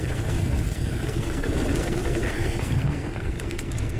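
Mountain bike rolling over a dirt singletrack: a steady low rumble of tyres and bike rattle mixed with wind on the microphone, with a few light ticks near the end.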